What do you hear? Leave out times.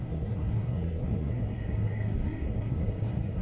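Helicopter in flight heard from inside the cabin: a steady, loud drone of rotor and engine, with thin steady whining tones above it.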